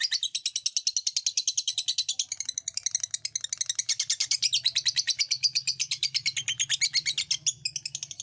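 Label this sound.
lovebird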